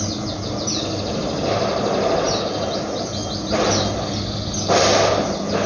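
Small birds chirping in series of quick high chirps over a low steady hum, with two short rustling noises about two-thirds of the way through.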